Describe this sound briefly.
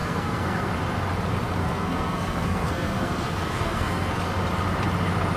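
Steady engine and tyre noise of a car, heard from inside its cabin while it drives along.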